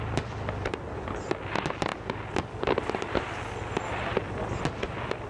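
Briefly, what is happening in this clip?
Aerial fireworks display: a rapid, continuous series of shell bursts.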